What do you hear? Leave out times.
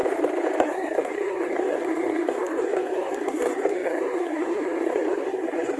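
Motorcycle tricycle's engine running steadily on the move, with the body and sidecar rattling and clattering over a rough dirt track.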